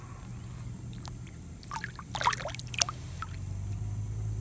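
Water splashing and sloshing as a released largemouth bass kicks free of the hand and swims off, with a few short splashes about two to three seconds in, over a steady low hum.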